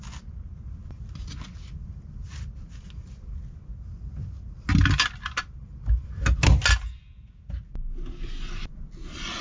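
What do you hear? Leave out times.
Irregular scraping and rubbing as materials are worked by hand.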